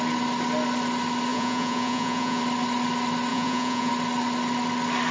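Steady mechanical hum from a car's engine bay, with a constant low drone and a higher whine over a hiss. About five seconds in, the whine fades and the hiss grows.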